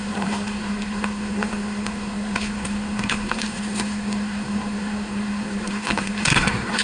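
Light clicks and taps of small tools and parts being handled on a workbench, with a louder clatter about six and a half seconds in, over a steady low hum.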